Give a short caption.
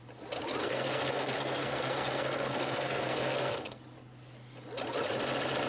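Domestic electric sewing machine top-stitching fabric along a zipper, running in three stretches with two short pauses, each restart rising quickly to speed.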